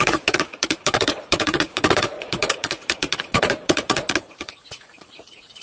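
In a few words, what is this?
knife chopping wood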